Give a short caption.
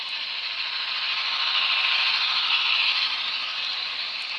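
HO scale model train running on its track.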